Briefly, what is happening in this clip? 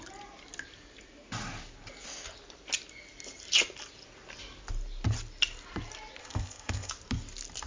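Close-miked mukbang eating: a person chewing and biting mouthfuls of chicken biryani rice and curried meat eaten by hand, with irregular wet clicks and smacks.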